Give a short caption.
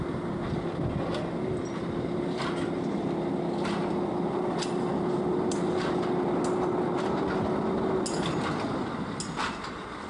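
Pair of ČD Cargo electric locomotives rolling slowly over yard points, wheels clicking and knocking at the rail joints and crossings.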